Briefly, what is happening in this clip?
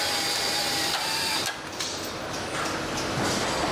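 Car assembly line machinery.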